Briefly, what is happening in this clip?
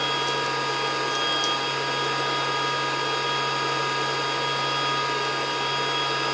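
Casdon toy Dyson DC14 vacuum cleaner switched on. Its two small battery-powered motors.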